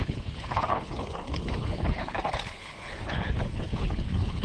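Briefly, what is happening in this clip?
Downhill mountain bike run: wind buffeting the microphone over the tyres and frame, with frequent irregular knocks and rattles from the rough trail.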